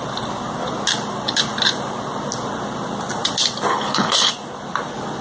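A utility knife makes light clicks and scrapes on the coil of a wall fan's motor while the motor is handled. A louder rustling scrape comes about three and a half seconds in.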